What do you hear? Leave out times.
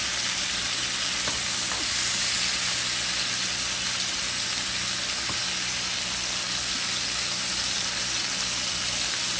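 Tomato wedges frying in hot oil in a nonstick wok, stirred with a wooden spatula.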